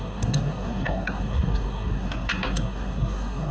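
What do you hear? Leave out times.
Computer mouse and keyboard clicks.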